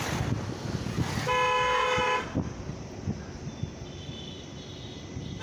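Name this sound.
car horn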